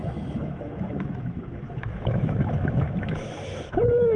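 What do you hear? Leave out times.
A diver breathing through a scuba regulator underwater.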